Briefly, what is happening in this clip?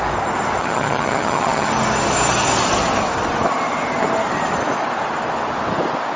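City road traffic heard over steady wind and road noise.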